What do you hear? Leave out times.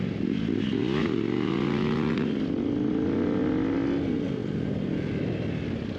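Motorcycle engine running under way, its pitch rising and falling again and again as the throttle opens and closes.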